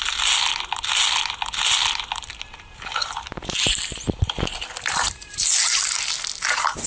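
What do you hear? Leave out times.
Hands squeezing and pulling apart thick orange slime, with a dense run of crackling, tearing clicks.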